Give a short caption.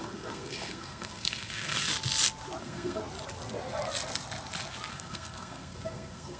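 Thick, leathery albacore tuna skin being peeled back from the flesh by gloved hands: faint tearing and crackling.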